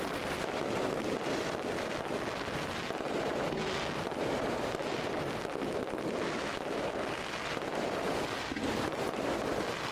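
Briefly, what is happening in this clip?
Aerial fireworks display: a dense, continuous barrage of shell bursts, bangs and crackle following one another in rapid succession at a steady loud level.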